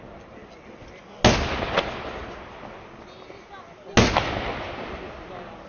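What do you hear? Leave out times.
Aerial fireworks shells bursting.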